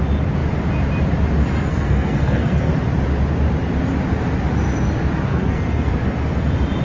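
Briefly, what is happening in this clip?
Steady hum of heavy city road traffic, a dense blend of many engines and tyres with no single vehicle standing out.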